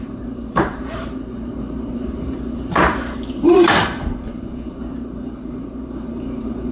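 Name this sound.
knife chopping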